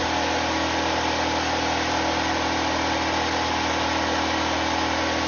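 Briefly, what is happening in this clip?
Small engine of a portable generator-welder running steadily at a constant speed, with a steady hiss over it.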